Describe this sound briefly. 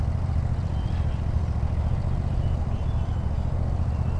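Steady low rumble of wind on the microphone.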